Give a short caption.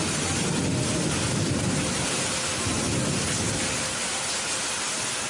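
Steady rain on window glass.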